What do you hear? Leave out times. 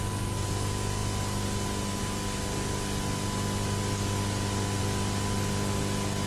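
Steady electrical hum with several fixed tones, the strongest low, over a constant hiss: background noise of the recording with nothing else happening.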